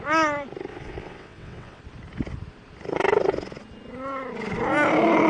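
Cheetahs meowing close up: about four short, arched calls, the last one longer and drawn out near the end.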